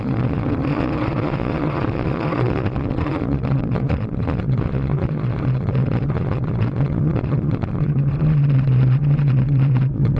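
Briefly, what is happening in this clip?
Racing hydroplane's engine running hard at speed, heard from inside the enclosed cockpit over the rush of wind and water on the hull. The drone holds steady.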